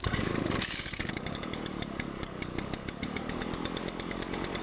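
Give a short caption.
Echo PB-500T backpack blower's two-stroke engine cold-started on choke after priming.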